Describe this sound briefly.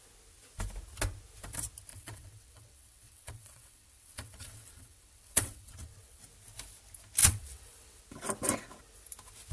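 Scattered clicks, taps and knocks of a laptop's plastic case being handled: the Acer Aspire V3-771G turned over and its keyboard top cover worked loose and lifted off.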